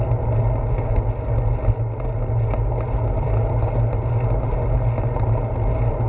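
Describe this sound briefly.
Steady, loud wind buffeting on a handlebar-mounted GoPro's microphone as a bicycle rides along, a low rumbling rush with a few short knocks from bumps in the path.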